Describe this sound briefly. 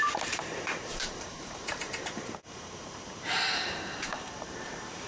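Flip phone keypad being pressed.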